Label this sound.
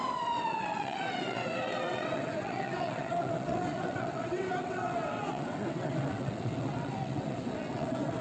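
siren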